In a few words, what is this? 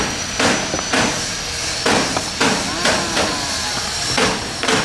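knocking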